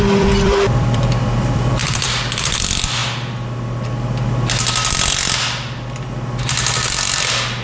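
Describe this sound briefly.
Cordless power tool running in repeated short bursts, backing fasteners off a Detroit Diesel 4-53T engine so the blower can come off, over a steady low hum.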